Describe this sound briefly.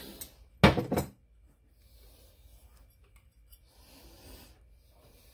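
Hand handling of small metal engine parts on a workbench: a few sharp clinks and knocks.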